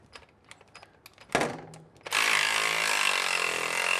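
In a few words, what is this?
power tool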